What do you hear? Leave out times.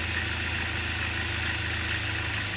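Toyota 3RZ-FE 2.7-litre four-cylinder engine idling roughly with a steady low drone, bogging down and shaking hard. It runs this way after a head gasket and timing chain job, with no trouble codes; the mechanic thinks it could be the throttle body.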